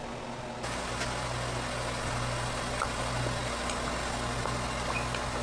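Water boiling hard in a wide pan over a gas burner, with a steady low hum of kitchen equipment beneath, starting about half a second in. A few sharp splashes and clicks as whole scored tomatoes are dropped into the boiling water to blanch.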